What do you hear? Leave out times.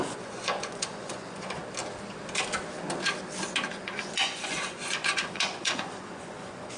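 Irregular light metal clicks and knocks from gloved hands fitting parts to a truck's front end and working a metal latch mechanism.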